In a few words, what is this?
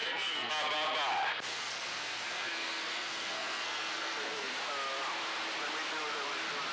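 CB radio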